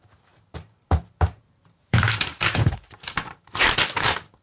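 A few light knocks as hands search inside a hard carrying case, then paper rustling and crinkling for a couple of seconds as a folded instruction sheet is pulled out and handled, with one last click near the end.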